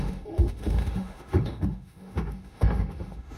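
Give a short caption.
Irregular thumps and knocks as a large plastic-wrapped accumulator vessel is handled and bumped while being lifted through a loft hatch.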